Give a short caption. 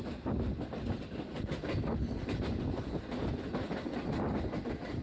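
Passenger train running at speed, heard from aboard a coach: a steady rumble of wheels on rails with repeated clattering knocks.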